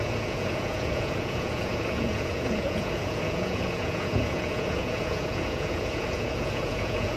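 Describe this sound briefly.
Samsung Wobble WA65H4200SW top-loading washing machine running steadily as water pours into its tub to fill it.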